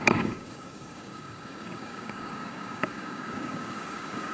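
Steady rush of breaking surf and wind on the microphone, with a sharp knock shortly after the start and a faint click about three seconds in.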